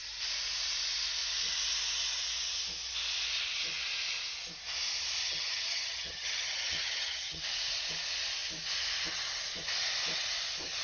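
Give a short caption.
Narrow-gauge steam locomotive starting away with its train: a loud, steady hiss of steam from the open cylinder drain cocks, with exhaust chuffs that gradually quicken.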